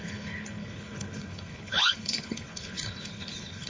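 A short animal call rising steeply in pitch about halfway through, followed by a few small clicks and a thin, steady high tone lasting about a second near the end.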